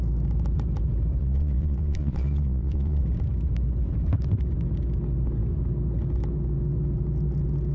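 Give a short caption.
Car's engine hum and tyre rumble heard inside the cabin while driving, steady and low, with the engine note shifting pitch a few times as the speed changes.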